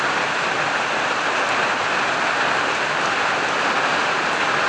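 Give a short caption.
Steady rain, growing gradually louder.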